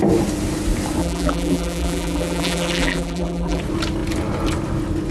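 Milk poured from a jug into a hot roux in a cast-iron casserole and stirred in, splashing and bubbling against a steady hiss from the pan. A single short knock sounds just under half a second in.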